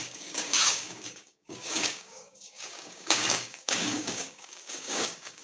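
Brown packing tape being ripped off the top of a cardboard carton in several rasping pulls, mixed with the crackle of the cardboard.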